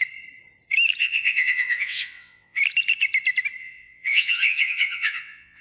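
Eagle calling: a high, fast series of piping notes in four runs, each fading out.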